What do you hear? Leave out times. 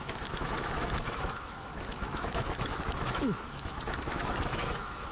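Rawrr Mantis electric dirt bike riding down a flight of stairs: many rapid rattling knocks over a steady rushing noise.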